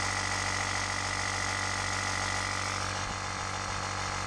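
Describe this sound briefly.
12-volt electric air pump running steadily, inflating an inflatable boat through its hose.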